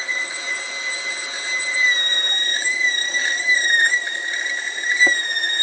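Woodworking tool giving a steady high-pitched squeal that wavers slightly in pitch from about one and a half seconds in.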